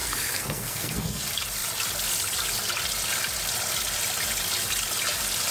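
Running tap water spraying from a sink sprayer onto bones being rinsed by hand, a steady splashing trickle, with a brief louder bump about half a second in. Near the end it changes to water running over bones in a plastic basket.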